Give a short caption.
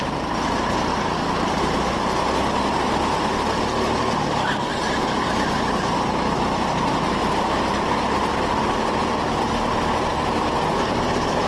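Go-kart running at speed around an indoor track, heard from onboard: a loud, steady motor noise without a break.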